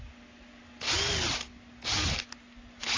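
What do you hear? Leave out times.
Electric drill with a 1/8 inch bit boring out the centre of a rivet: the motor whines steadily, its pitch stepping up and down as the trigger is eased.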